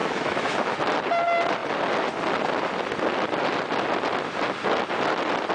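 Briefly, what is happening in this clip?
Wind on the microphone and rolling noise from a regional electric train, heard from an open window.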